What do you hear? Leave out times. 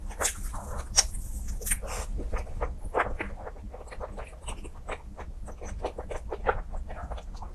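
Close-miked chewing and wet lip-smacking of a soft cream-filled roll: a dense run of small irregular clicks and squelches.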